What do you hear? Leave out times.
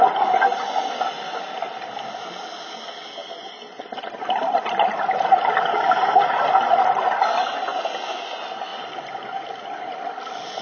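Scuba diver breathing through a regulator underwater.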